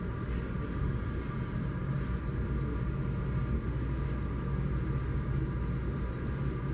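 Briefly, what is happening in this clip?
Steady low rumble of a Metrolink commuter train heard from inside a moving coach.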